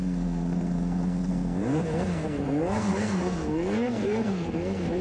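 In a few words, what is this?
snowmobile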